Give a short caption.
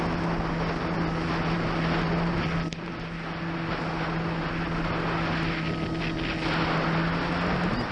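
Kawasaki Ultra 300X jet ski's supercharged four-cylinder engine accelerating from a standstill.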